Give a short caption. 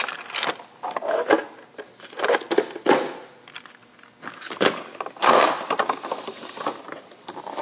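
Plastic packaging and blow-molded plastic socket trays being handled and pulled apart: irregular clicks, crinkles and clacks of hard plastic, with several louder knocks as pieces are set down.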